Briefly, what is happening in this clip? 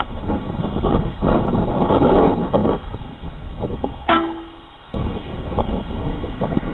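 Wind buffeting the microphone in gusts.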